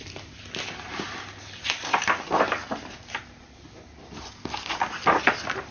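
Pages of a hardcover picture book being handled and turned, with paper rustling in two bouts, about half a second in and again about four and a half seconds in.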